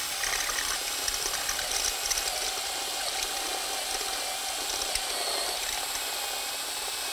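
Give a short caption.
Cordless drill running steadily with a step drill bit cutting through the metal plate of an e-scooter's rear frame, enlarging a hole to the bit's largest step.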